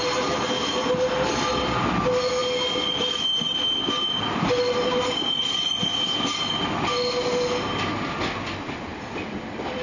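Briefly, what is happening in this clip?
Steady low hum of an idling diesel train.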